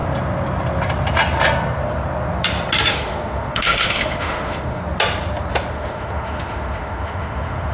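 Metal clinks and knocks of hand tools and parts against a small-block Chevrolet V8 hanging on an engine hoist: a handful of sharp strikes, loudest about two and a half to three and a half seconds in, a few of them ringing briefly, then it quiets down.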